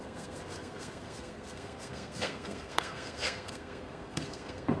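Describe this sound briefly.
Mostly quiet.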